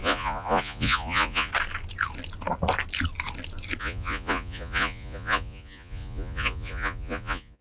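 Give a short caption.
Close-miked mouth sounds of someone chewing a mouthful of sushi.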